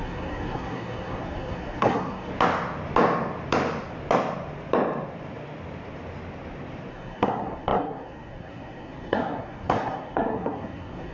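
Heavy meat cleaver chopping through a goat's rib rack on a round wooden chopping block. It lands six sharp chops about every half-second, then two more, then three or four more near the end.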